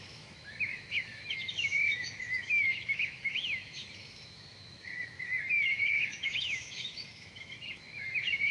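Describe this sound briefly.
Songbirds singing outdoors.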